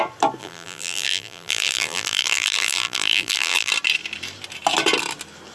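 Aluminium drink cans, holed by airsoft BBs, being handled and set down on a wooden table. Two knocks early, a dense run of rapid metallic clinks and rattles in the middle, and two more knocks near the end.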